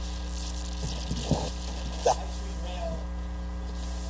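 Steady electrical mains hum from the sound system, with faint murmuring voices and two brief knocks, the louder one a little past the middle.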